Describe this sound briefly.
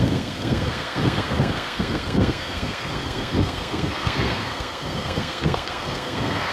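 Wind buffeting a camcorder microphone in gusts.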